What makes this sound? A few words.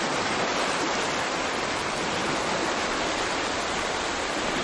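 rain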